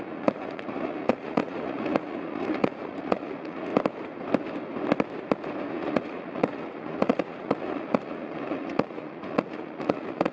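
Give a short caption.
Fireworks display: aerial shells and fountains firing in rapid succession.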